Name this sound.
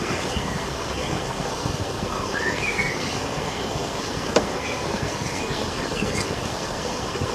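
songbird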